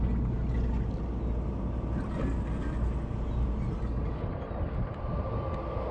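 Sportfishing boat's engines running steadily underway: a constant low drone with a faint steady whine above it.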